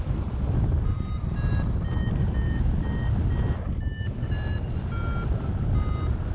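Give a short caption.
Paragliding variometer beeping in short tones in quick succession, its pitch stepping up and down, the tone a vario gives while the glider climbs in lift. Heavy wind rush on the microphone runs underneath.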